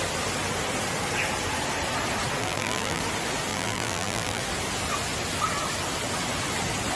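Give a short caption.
Steady rush of water pouring down water-slide run-out lanes and splashing at their ends, an even, loud wash of noise.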